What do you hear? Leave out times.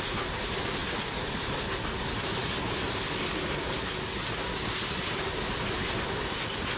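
Freight train of loaded open wagons rolling past close by: a steady rumble of steel wheels on rail with clicking over the rail joints and a thin, steady wheel squeal.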